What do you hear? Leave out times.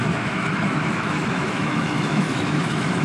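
Wheels of heritage passenger carriages rolling past close by, a steady rumble with a clickety-clack over the rail joints.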